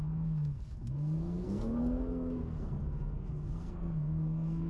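BMW M2's turbocharged straight-six with a modified exhaust, heard from inside the cabin, accelerating and shifting up twice: the engine note breaks just before a second in, climbs, drops at a second shift about two and a half seconds in, then settles to a steady cruise.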